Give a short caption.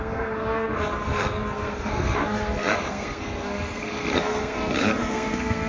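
Radio-controlled aerobatic plane's engine and propeller running as it comes in to land and rolls out on the runway, the engine note shifting in pitch. Gusty wind rumbles on the microphone underneath.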